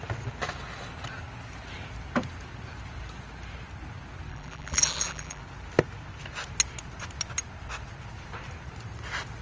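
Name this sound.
dog collar tags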